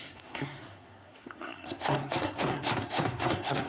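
Kitchen knife chopping onion on a wooden cutting board. A few soft strokes come first, then from about two seconds in a steady run of quick chops, about four a second.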